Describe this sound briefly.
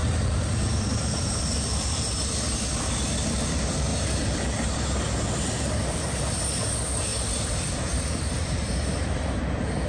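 CSX freight train cars (tank cars, boxcars and gondolas) rolling past at close range on two tracks: a steady loud rumble of steel wheels on rail, with faint high wheel squeal at times.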